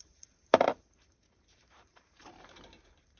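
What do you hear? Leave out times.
Hands making a sandwich on a wooden cutting board.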